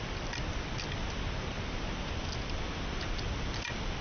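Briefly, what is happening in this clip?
Screwdriver tightening the small screws that hold the solenoid switch board in a Beogram 4000 turntable: a few faint, scattered metal clicks.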